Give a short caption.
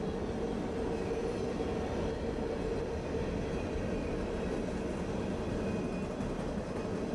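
Freight cars of a CSX train rolling past: a steady rumble and clatter of steel wheels on rail.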